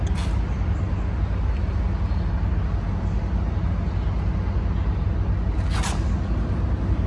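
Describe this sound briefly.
Steady low hum of a running motor or engine.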